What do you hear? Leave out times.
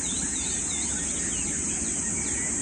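Early-morning outdoor ambience: many birds chirping and calling over a steady high-pitched hiss.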